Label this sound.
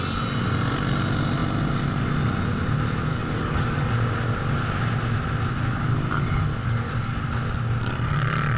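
motorcycle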